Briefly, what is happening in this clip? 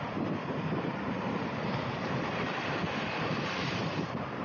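Lake Michigan waves surging and crashing against a concrete breakwater in a continuous roar.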